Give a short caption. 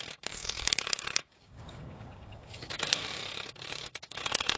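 Hammer planishing a wrought iron spoon bowl cold over a polished steel spoon stake.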